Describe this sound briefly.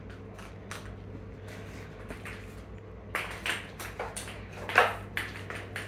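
Irregular taps and clatters of a cat toy being batted and dribbled across a hard floor by an American cocker spaniel, mixed with the dog's claws clicking on the floor, in scattered flurries over a steady low hum.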